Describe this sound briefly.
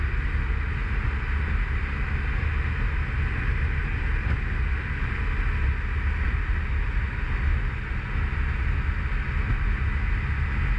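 Motorcycle riding at a steady speed: the engine running evenly under a heavy rumble of wind over the microphone.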